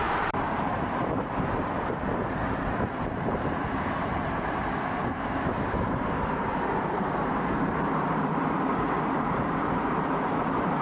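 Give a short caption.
Steady road noise of cars driving at speed on a highway, a hiss of tyres and rushing air.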